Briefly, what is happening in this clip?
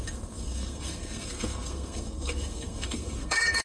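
Gloved hands rubbing wine into a raw whole chicken in a stainless steel bowl.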